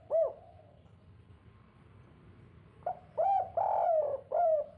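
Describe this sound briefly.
Spotted dove cooing. A phrase with a long drawn note ends in three short clipped 'kuk' notes, the 'kuk 3' style.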